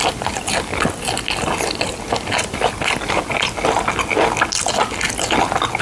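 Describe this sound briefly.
Chewing raw spoon worm (gaebul).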